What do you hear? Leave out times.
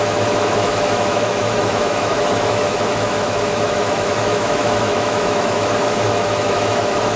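Round-rod sanding machine running with a curved wooden chair rod fed through its sanding head.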